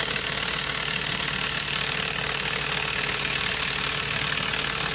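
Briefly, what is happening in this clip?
Pressure washer engine running steadily, with the hiss of high-pressure water jets from a Sprinjet rotary surface cleaner spinning over wet concrete.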